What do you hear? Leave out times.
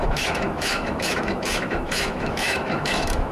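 Hand socket ratchet clicking as it is worked on the lug nuts of a spare tyre to loosen them.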